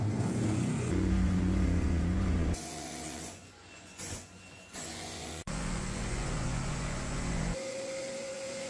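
Power tools and machinery at work on demolition, heard as a run of short clips cut together, so the noise changes abruptly every two or three seconds. It ends on a steady tone.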